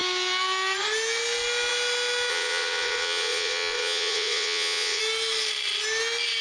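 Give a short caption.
Dremel rotary tool with a cutoff wheel cutting a slot in a Jeep Cherokee XJ's steel frame.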